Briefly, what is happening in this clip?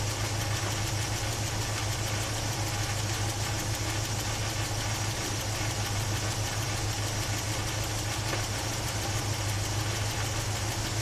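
Chevy 350 small-block V8 idling steadily, heard close from the open engine bay; it is the engine whose top-end noise the owner is trying to identify.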